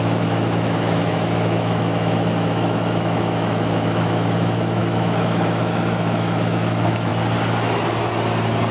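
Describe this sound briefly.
Steady drone of a light aircraft's engine and propeller heard from inside the cabin in flight: a loud, even low hum with a higher rushing noise above it, unchanging throughout.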